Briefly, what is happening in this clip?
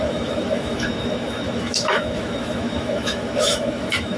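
Eating by hand: scattered small clicks and smacks of chewing and of fingers picking fried tilapia off a plate, irregular and close to the microphone, over a faint steady hum.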